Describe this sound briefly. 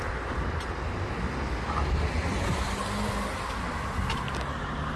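Pontiac Fiero-based Ferrari F355 replica accelerating away, its engine revving up through the gears with the pitch climbing, dropping at each shift and climbing again.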